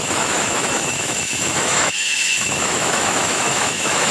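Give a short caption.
Vertical band saw running with a steady high whine while its blade cuts raw log sections.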